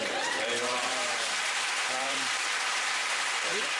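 Studio audience applauding steadily, with a few voices exclaiming over the clapping in the first couple of seconds.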